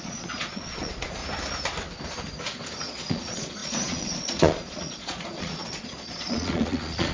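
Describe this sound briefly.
Flock of Serbian Highflyer pigeons in a loft: a steady run of short, high peeps repeating throughout, with scattered sharp taps and clicks.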